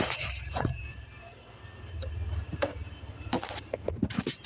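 Handling noise from a phone camera being picked up and moved: a few sharp knocks and clicks, a low rubbing rumble in the middle, then a quick cluster of knocks near the end.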